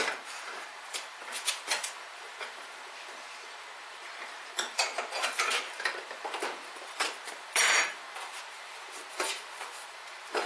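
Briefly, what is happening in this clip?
Irregular metallic clanks and knocks from a Harbor Freight 61179 mini tire changer as its steel bar and the wheel rim are worked to force a small tractor tire's first bead onto the rim.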